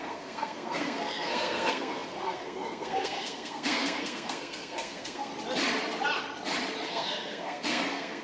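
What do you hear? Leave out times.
Pregnant sows in steel gestation crates grunting and squealing as they are driven out.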